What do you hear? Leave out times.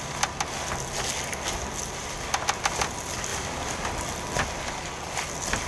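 Hands squeezing and kneading a raw ground-meat meatloaf mixture in a stainless steel bowl: soft squelching with scattered light clicks and taps against the bowl.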